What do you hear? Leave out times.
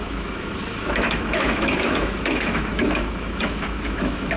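JCB 3DX backhoe loader's diesel engine running steadily.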